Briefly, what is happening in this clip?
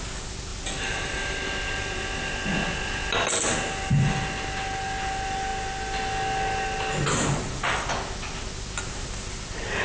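Knife blade clicking against the rim of a rectangular metal baking pan while trimming off excess dough.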